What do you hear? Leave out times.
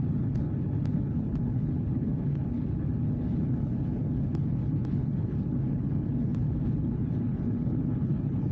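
Airbus A330-300 cabin noise in the climb after takeoff: the steady, loud, low roar of its Rolls-Royce Trent 700 engines and the airflow, with a faint steady whine above it.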